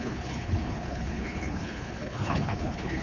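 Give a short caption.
Mitchell 31 motor cruiser's inboard diesel engine running steadily, heard inside the wheelhouse, as the boat pitches into a rough sea.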